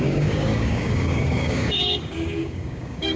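Busy street traffic running steadily, with a vehicle horn tooting briefly about one and a half seconds in and again twice in quick succession near the end.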